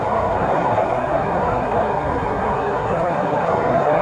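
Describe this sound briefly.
Freight train cars rolling past on a curve, their wheels squealing in several high, wavering tones over the rumble of the cars.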